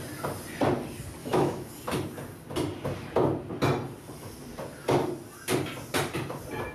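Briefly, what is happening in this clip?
Meat being chopped in a butcher shop.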